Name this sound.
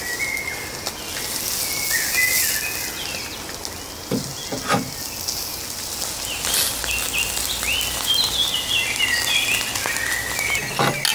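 grilling meat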